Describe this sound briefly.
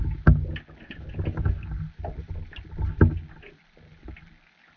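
Underwater audio from a GoPro sealed in its waterproof housing: irregular muffled knocks and low rumbling water noise as the weighted camera rig hangs and drifts just above the lake bottom.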